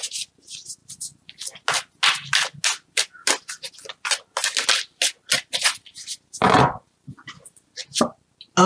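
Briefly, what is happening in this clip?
A tarot deck being shuffled by hand.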